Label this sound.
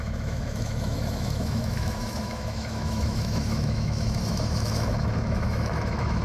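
track loader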